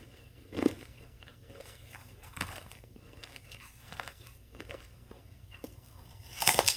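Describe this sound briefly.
A thin sheet of carbonated ice topped with powdery frost being bitten and chewed.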